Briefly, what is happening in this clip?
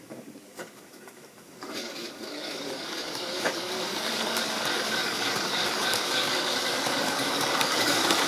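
Model railway train running past on the track, its small electric motor whirring and the wheels rattling over the rail joints.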